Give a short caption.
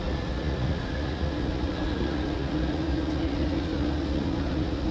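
Steady rushing cabin noise of a Boeing 747-400 taxiing, from its engines and air conditioning, with a constant low hum.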